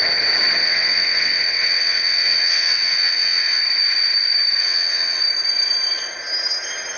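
A diesel-hauled train drag rolling away at low speed, its wheels giving a steady high-pitched squeal over the rumble of the stock. The squeal fades about five seconds in and the rumble eases as the train draws away.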